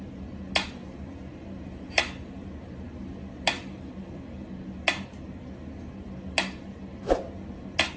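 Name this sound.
metronome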